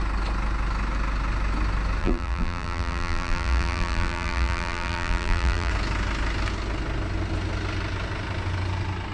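Steady low hum of an idling engine, with one short knock about two seconds in.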